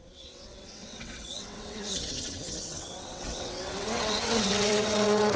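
Ford Fiesta R5 rally car's turbocharged four-cylinder engine approaching at speed on a loose gravel stage, growing steadily louder, its revs rising and falling as it shifts and brakes, over the hiss of tyres throwing gravel.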